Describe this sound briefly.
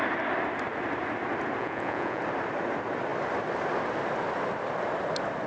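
Boeing 747-400's four turbofan engines at takeoff power as the jet climbs out and passes overhead.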